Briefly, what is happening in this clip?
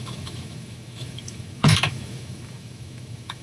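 Hands handling a small metal tin and embellishments on a craft table.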